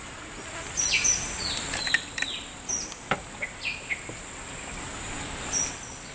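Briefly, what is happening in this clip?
Tropical riverbank insects buzzing steadily at a high pitch.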